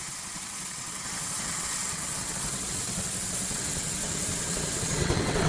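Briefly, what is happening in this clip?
Steady high steam hiss from Shay geared steam locomotives venting steam.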